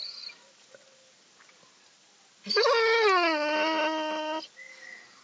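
Basset hound crying in distress. A thin, high whine fades out about half a second in. Then comes a long, loud cry of about two seconds that falls in pitch and then holds steady.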